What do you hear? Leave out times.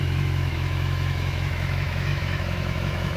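BMW S1000XR's inline-four engine idling steadily in neutral.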